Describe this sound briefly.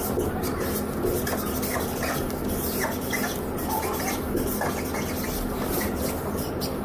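Felt-tip marker scratching across paper on a wall in short, irregular strokes, over a faint steady room hum.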